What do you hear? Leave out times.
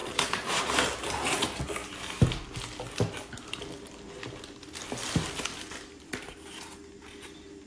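Cardboard box being cut open with a utility knife and unpacked by hand: scraping and tearing of the cardboard, irregular clicks and knocks, and crinkling of the plastic bag around the tool.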